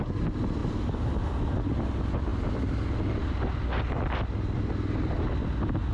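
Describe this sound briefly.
Triumph Scrambler 900's parallel-twin engine, fitted with a ZARD exhaust, running steadily at cruising speed, its note swelling slightly now and then, with wind noise on the microphone.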